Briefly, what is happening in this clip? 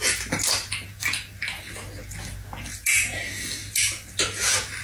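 Close-up eating noises: chewing and wet lip smacks while eating fufu and roast meat with the fingers, as a string of short sharp clicks and smacks.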